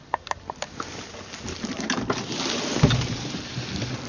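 Protective plastic bubble wrap over a truck-cab fridge lid being handled, rustling and crinkling. There are a few sharp clicks in the first second and a dull thump about three seconds in.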